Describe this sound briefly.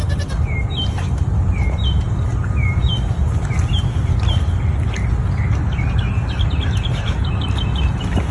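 A songbird singing outdoors.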